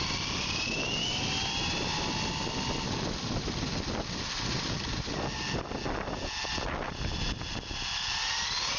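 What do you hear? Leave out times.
Traxxas Slash RC truck's electric motor and drivetrain whining close up, the pitch rising and falling as it speeds up and slows, over rumble and rattle from the tyres and chassis.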